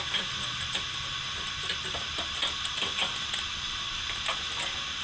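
Stainless steel grill tongs clicking and tapping irregularly as they handle a rack of ribs on a charcoal grill's metal grate, with a sharper clack about five seconds in, over a steady hiss.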